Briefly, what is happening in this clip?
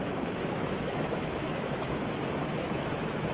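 Shallow rocky river running over and between boulders in small rapids: a steady, even rush of flowing water.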